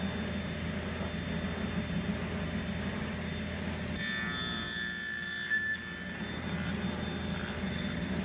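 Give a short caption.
Table saw running steadily.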